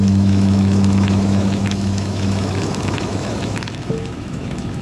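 A large fire burning through timber: a steady rushing noise with occasional sharp crackles. Under it, a low steady hum fades out about halfway through.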